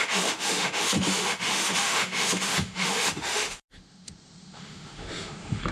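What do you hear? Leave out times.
Sandpaper scraping rapidly back and forth over oak, sanding down dried grain filler.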